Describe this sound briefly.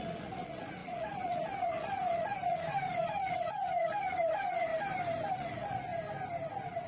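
Siren of a passing emergency vehicle.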